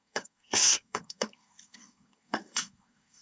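Shell of a hard-boiled egg cracking and being peeled off by hand: a run of sharp, irregular clicks and snaps, with a louder crunch about a second in.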